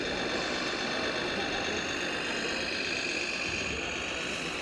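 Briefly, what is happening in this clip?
Sound module of a radio-controlled model truck.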